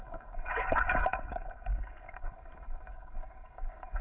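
Water sloshing and gurgling as a perforated sand scoop is worked at the water surface to sift out its load, with a few sharp clicks and rattles about a second in.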